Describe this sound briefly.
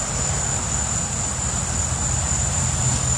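Insects trilling in one steady high-pitched tone over a constant low background rumble.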